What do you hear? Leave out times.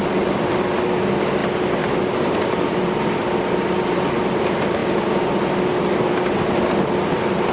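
Steady drone inside the passenger cabin of a ferry underway, the engines and ventilation running with a constant low hum and no change in pitch.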